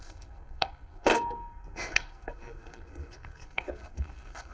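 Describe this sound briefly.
Scattered scrapes and knocks from a broom's bristles and a black cocker spaniel puppy's paws scuffling on stone paving as it plays with the broom.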